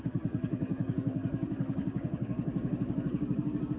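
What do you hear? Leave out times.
Motorcycle engine running steadily while riding along a dirt track, with a rapid even firing beat.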